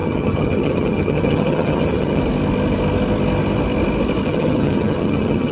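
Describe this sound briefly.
Motorcycle engine running steadily under way, its pitch drifting slowly up and down, over a heavy low rumble of road noise.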